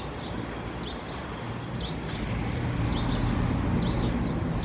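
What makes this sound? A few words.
birds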